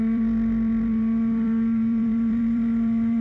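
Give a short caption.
Radio-controlled model airplane's motor heard from on board, running at a steady high pitch with wind rushing over the microphone.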